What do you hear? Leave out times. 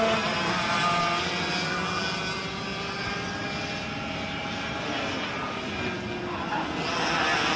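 Several two-stroke racing kart engines running hard together, their pitches rising and falling as the karts brake and accelerate through the corners.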